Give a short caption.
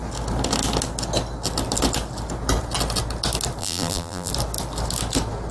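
Dalgona (honeycomb sugar candy) being scraped and picked at with a thin pointed tool to cut out a heart shape: an irregular string of small scratches and clicks.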